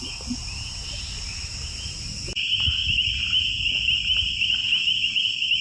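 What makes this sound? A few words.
crickets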